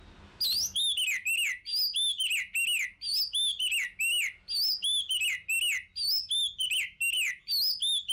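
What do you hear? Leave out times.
Orange-headed thrush singing loud phrases of quick, repeated down-slurred whistles.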